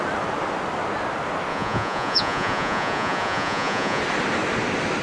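Steady wash of ocean surf, with a single brief high chirp about two seconds in.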